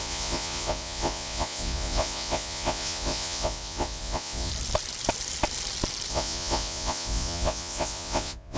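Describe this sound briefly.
Food frying in a pan: a loud, steady sizzle with many small pops, starting and stopping abruptly.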